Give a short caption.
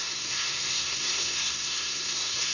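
Chopped onion and canned salmon sizzling in a hot non-stick wok as a wooden spoon stirs and breaks them up, with a steady frying hiss.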